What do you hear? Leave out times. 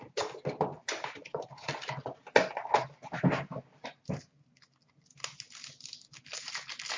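Hockey card hobby box and its wrapped card packs being torn open and handled: a run of crinkling, rustling and ripping noises.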